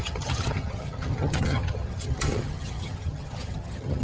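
A wooden door being unlatched and pushed open: a loud low thump about one and a half seconds in and a few sharp clicks, over a steady low rumble.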